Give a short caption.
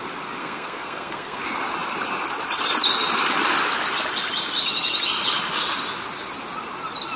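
Small birds chirping in short calls and rapid trills.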